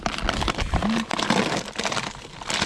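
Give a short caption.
Plastic zip-top bags and a snack wrapper rustling and crinkling in irregular bursts as a hand rummages through a portable car fridge and pulls out a bag of cookies.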